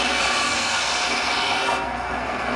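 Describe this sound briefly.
Belt-driven circular saw bench, powered by a stationary steam engine, cross-cutting a log into firewood lengths.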